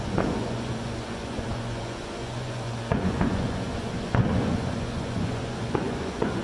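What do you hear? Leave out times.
Aerial fireworks going off.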